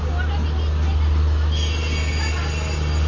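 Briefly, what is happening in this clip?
Steady low rumble of a passenger train coach rolling slowly over the tracks, heard from its open doorway.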